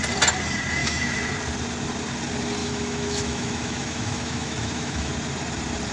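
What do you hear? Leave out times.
Komatsu PC 200 excavator's diesel engine running steadily while it powers the pile-driving rig, with a few held tones over the drone.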